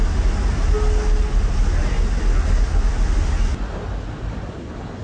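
Wind rushing over the microphone and water noise on the deck of a moving ship: a heavy low rumble with a hiss over it. A short steady tone sounds about a second in, and the rush drops to a quieter, duller level near the end.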